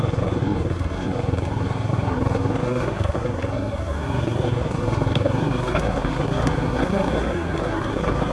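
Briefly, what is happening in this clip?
Motorcycle engine running at low speed while riding over a rough dirt track.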